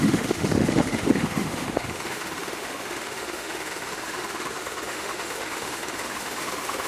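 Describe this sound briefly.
Massey Ferguson 275 tractor's diesel engine working under load while its rear rotary tiller churns through the soil.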